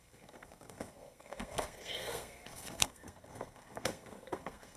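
Scattered light clicks and knocks of the plastic body and release catch of a Dyson DC14 upright vacuum cleaner being handled, about six in all, with a faint rustle around two seconds in.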